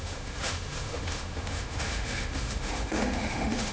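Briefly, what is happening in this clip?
A Zenith 502 silvertip badger shaving brush working shaving cream into a lather on the face.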